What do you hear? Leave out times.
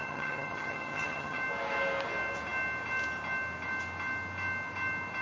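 Grade-crossing bell ringing steadily while the lead EMD F59PHI locomotive sounds its Nathan K5LA five-chime horn in three blasts.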